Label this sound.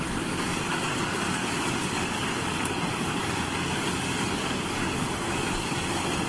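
combine harvester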